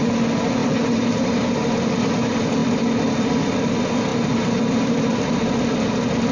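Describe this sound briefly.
Home-built CNC lathe running steadily while boring out an aluminium throttle body: an even machine hum with a strong low drone and a few steady higher tones, unchanging throughout.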